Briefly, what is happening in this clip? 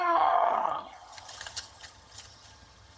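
A man giving one long, loud made-up animal call through cupped hands, meant to lure a chupacabra.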